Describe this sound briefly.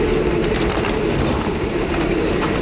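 Diesel van's engine and road noise heard from inside the cab while driving, the engine note rising and falling as the van speeds up and eases off, with a few short knocks and rattles.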